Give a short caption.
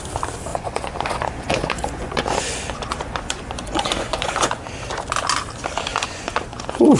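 Packaging crinkling and rustling, with scattered light clicks and knocks, as a box of aftermarket camber and toe arms is unpacked.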